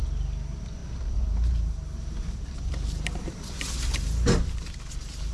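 2021 Ford Bronco crawling over a rough dirt trail in four-low, a steady low rumble of drivetrain and tyres. About four seconds in, the underbody hits the ground with one loud, big scrape, a sign of too little ground clearance.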